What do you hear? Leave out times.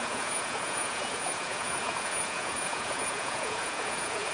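Steady outdoor forest ambience: an even hiss with a continuous high-pitched insect drone and a fainter, lower drone beneath it.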